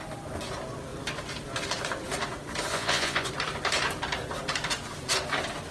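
A sheet of paper being unfolded and handled: a scatter of soft rustles and crinkles over faint room hum.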